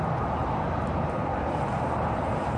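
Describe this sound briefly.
Steady outdoor background rumble, with a couple of faint clicks.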